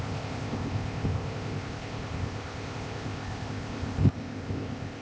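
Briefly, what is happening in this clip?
Steady low machine hum.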